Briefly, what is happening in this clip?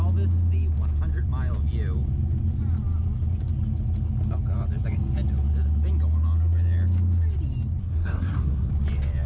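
Corvette V8 engine running at low speed, heard from inside the cabin.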